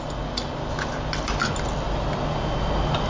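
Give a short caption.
Small metal parts clicking and tapping together as they are handled at a workbench.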